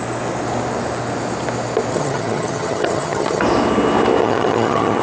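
Insects buzzing steadily, a high shimmering drone, broken by two sharp clicks about two and three seconds in. A little past halfway a louder, busier background comes in.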